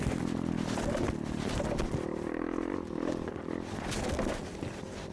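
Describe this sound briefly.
Dirt bike engine revving up and down as it is ridden hard off-road, picked up by a helmet camera with wind noise.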